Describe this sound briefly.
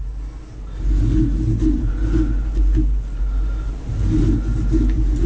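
Knife sawing through bowhead whale maktak (skin and blubber) on cardboard, in two runs of quick strokes, over a steady low hum.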